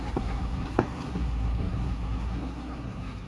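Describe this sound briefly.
A Jeep crawling slowly along a rough off-road trail: a steady low engine rumble with scattered sharp knocks and clicks.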